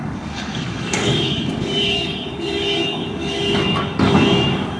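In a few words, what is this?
car horn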